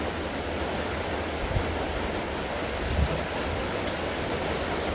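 Steady rushing wind through trees and over the microphone as a storm gathers, with uneven rumbling buffets low down.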